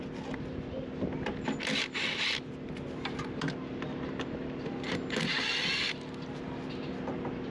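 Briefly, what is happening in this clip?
Cordless drill-driver backing out the screws on the fan-motor bracket of a rooftop RV air conditioner.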